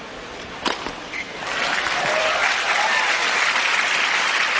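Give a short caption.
Tennis rallying on a hard court: sharp racket strikes on the ball.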